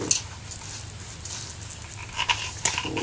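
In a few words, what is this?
knife sheath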